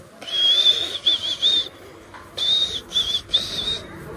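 High, clear whistling in two phrases. Each phrase is a held note followed by a few short dipping notes.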